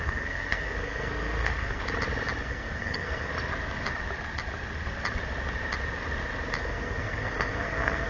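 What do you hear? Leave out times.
Enduro motorcycle engine running steadily as the bike rides slowly over a snowy track.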